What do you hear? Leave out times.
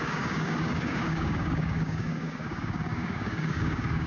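Black Hawk-type military helicopter hovering low over the sea, its rotor and turbine running with a steady, even sound.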